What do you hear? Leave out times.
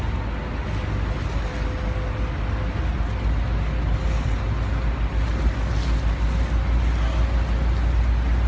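Motorboat under way.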